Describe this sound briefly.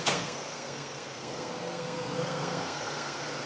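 CNC router running, its gantry moving along the table: a steady mechanical hum and hiss.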